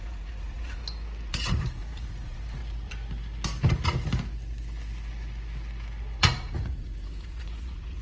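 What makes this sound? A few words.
wok spatula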